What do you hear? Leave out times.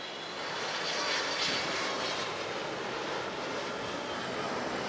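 Airbus A330-200 with Pratt & Whitney PW4000 turbofans passing low overhead on final approach.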